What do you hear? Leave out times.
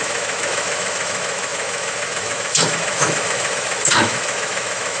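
Tractor engine idling steadily while its hydraulic loader holds a concrete mixer. About six sharp knocks and clanks come through it, two of them in close pairs, as the mixer is shifted on the truck bed.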